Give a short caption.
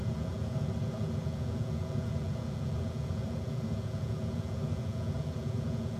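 Gas furnace firing.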